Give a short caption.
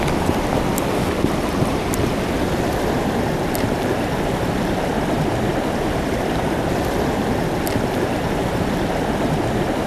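Small rocky stream rushing steadily over stones, with a few brief sharp clicks scattered through it.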